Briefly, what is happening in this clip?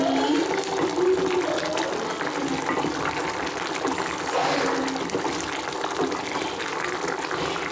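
Thick coconut-based egg curry bubbling and popping in a pan as it boils.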